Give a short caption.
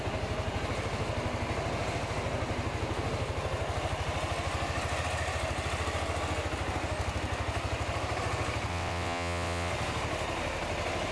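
Suzuki Burgman 400 scooter's single-cylinder four-stroke engine idling steadily.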